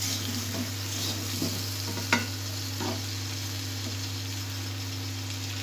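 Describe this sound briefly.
Fried potato chunks sizzling in hot oil in a metal kadai while a spatula stirs them, mixing in the powdered spices.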